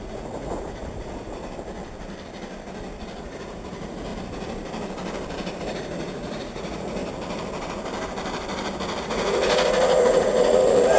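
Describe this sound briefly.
NZR Ab class 4-6-2 steam locomotive approaching, its exhaust chuffing as it works its train.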